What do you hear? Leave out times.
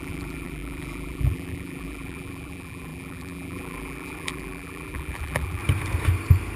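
Quad bike engine running steadily.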